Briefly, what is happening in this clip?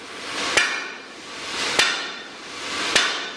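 Sledgehammer striking a drift through a red-hot steel block to open the hardy hole of a striking anvil.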